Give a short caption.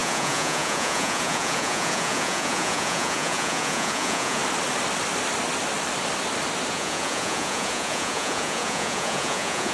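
Creek water rushing over rock ledges in small whitewater cascades: a steady, even rush.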